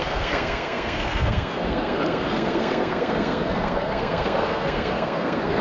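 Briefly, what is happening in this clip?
Small waves lapping and sloshing in shallow water around a wading angler, a steady wash of sea noise, with a few brief gusts of wind buffeting the microphone.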